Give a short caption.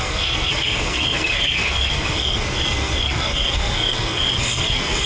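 An insect chirping high-pitched in a steady pulsing rhythm.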